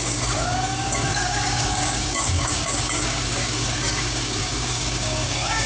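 Food frying in a pan while a utensil stirs it, with a few sharp clinks and knocks of the utensil against the pan.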